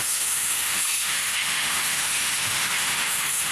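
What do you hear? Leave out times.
Rotary log-debarking drum running with eucalyptus logs tumbling inside it, wood knocking on wood and on the steel walls in a dense, continuous clatter.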